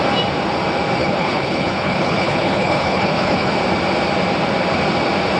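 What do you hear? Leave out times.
Boeing 737 jet engines running at taxi power: a steady rush of engine noise with a faint, even whine over it.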